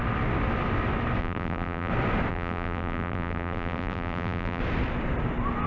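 Wind rush and the steady running of a Yamaha R15 V3 sport motorcycle's single-cylinder engine while cruising along a road, heard from the rider's camera.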